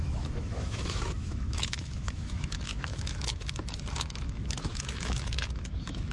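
Steady wind rumble on the microphone, with a run of small clicks and rustles as a caught mulloway is handled and a fish grip is clamped onto its jaw.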